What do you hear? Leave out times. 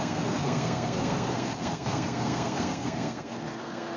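Groundnut cleaning machine and tractor running steadily, a constant machine hum over a dense rushing hiss.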